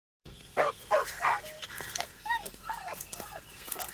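A dog barking: three quick barks in the first second and a half, then several shorter calls that rise and fall in pitch.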